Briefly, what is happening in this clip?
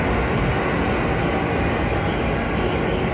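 JR Musashino Line electric commuter train pulling out and rolling away along the platform: steady wheel-and-rail rumble with a faint rising motor whine, easing off slowly as it recedes.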